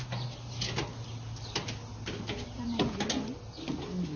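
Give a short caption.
Scattered light clicks and clinks of tableware during a meal, over a steady low hum.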